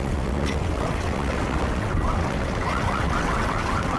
成功漁港, Chenggong Township - the waves
Standing on the quayside, Sound of the waves, The weather is very hot
Zoom H2n MS +XY